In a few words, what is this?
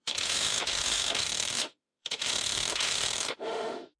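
magnetic balls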